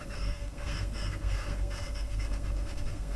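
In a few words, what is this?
pencil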